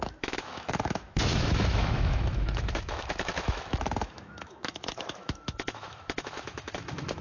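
Military rifles and a bipod-mounted machine gun firing rapid bursts and overlapping shots. The loudest, deepest stretch starts about one and a half seconds in and lasts nearly three seconds.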